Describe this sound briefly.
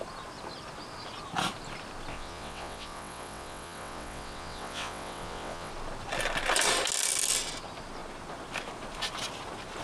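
Scattered light clicks.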